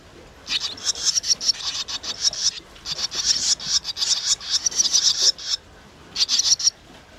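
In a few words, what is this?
swallow chicks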